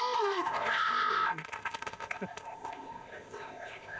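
A group of teenagers cheering and yelling with long drawn-out shouts, loud for about the first second and a half, then suddenly dropping to the chatter of a crowd.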